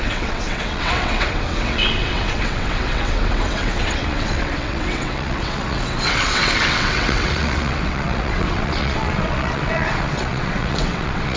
Miaoli Station, Taiwan - Bus Terminal
Standing next to a convenience store, Binaural recordings, Zoom H4n+ Soundman OKM II